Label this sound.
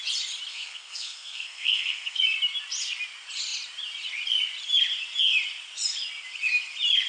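birds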